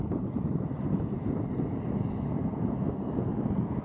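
Wind buffeting the microphone over the low rumble of a De Havilland Dash 8 Q400's turboprop engines turning its propellers at taxi power.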